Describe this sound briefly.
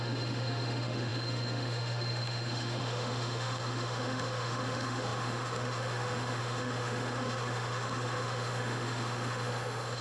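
Metal lathe running with a steady motor hum while a boring bar cuts the bore of a metal adapter plate.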